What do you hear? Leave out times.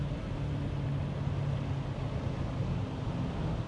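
Motorboat engines running out on the water, a low hum that grows louder and slowly shifts in pitch as the boats pass, over a wash of wind and water.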